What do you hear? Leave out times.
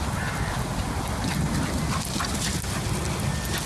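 Low wind rumble on the phone's microphone in an open field.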